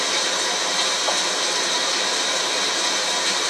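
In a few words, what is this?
rain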